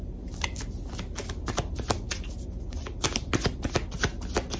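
A tarot deck being shuffled by hand: a faint, irregular run of soft card clicks and slaps that gets busier after about a second and a half.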